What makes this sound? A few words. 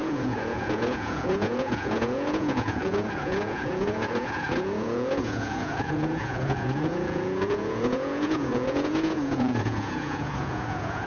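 drift car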